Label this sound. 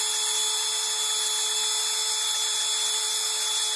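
router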